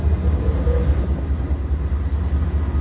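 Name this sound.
diesel locomotive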